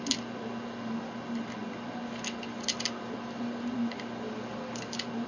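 Budgerigar bathing in a shallow water dish: faint short splashes and flicks of water in quick clusters, near the start, around the middle and near the end, as it dips in and shakes.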